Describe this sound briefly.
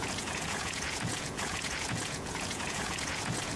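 Beer poured out of a can, splashing and fizzing onto brick paving.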